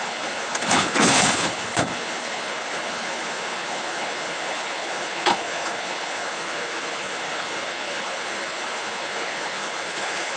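A plastic tambour roller door on an overhead locker sliding shut with a short rattle, ending in a sharp click about two seconds in. A single sharp knock follows a few seconds later, over a steady background hiss.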